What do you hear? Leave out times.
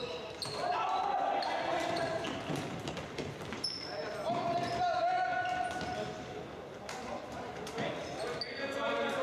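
Floorball game sounds echoing in a sports hall: repeated shouts and calls from players, with scattered sharp clicks and knocks of sticks, ball and feet on the hall floor.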